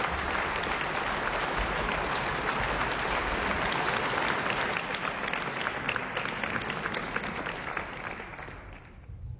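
Audience applauding, dense clapping that dies away over the last two seconds or so.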